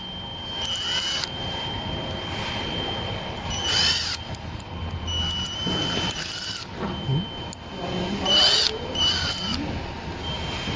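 Cordless drill-driver running in about five short bursts, its motor pitch rising and falling, as it drives small screws.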